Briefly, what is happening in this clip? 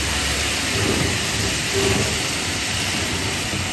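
Boiled black chickpeas sizzling in a pan of hot spiced oil while being stirred, a steady frying hiss.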